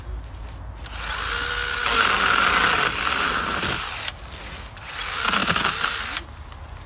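Campagnola T-Cat battery pruning chainsaw cutting an overhead branch, its motor whining over the chain biting into wood. It runs from about half a second in, eases off briefly past the middle, runs again and cuts off suddenly near the end.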